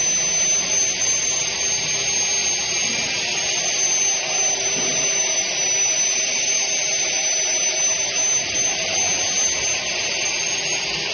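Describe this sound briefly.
6090 CNC router spindle cutting a workpiece under a coolant spray, with a steady hissing run.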